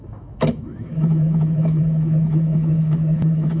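A click, then the PHONOCUT home vinyl recorder's motor starting about a second in and running with a steady low hum.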